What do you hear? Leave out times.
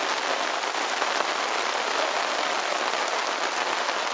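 Steady rain falling, an even hiss of drops with no other sound standing out.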